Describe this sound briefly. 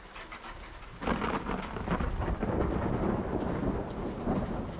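Rain pattering with a low rumble of thunder.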